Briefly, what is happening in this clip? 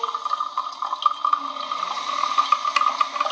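Coffee machine running: a steady hiss with frequent short gurgling bubbles.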